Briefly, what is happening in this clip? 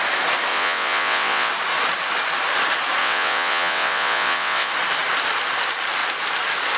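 Model steam train, a LionChief Pere Marquette 1225, running past at close range.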